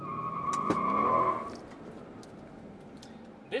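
Tyres squealing through about a second and a half of wheelspin as a Mercedes-Benz SL500 pulls away hard with traction control off, its V8 revving up under the squeal, heard from inside the cabin. After the squeal the engine settles to a steady run.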